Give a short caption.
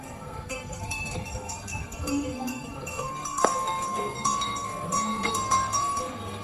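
Cowbells clanking irregularly on grazing cattle, a jumble of metallic rings and ticks.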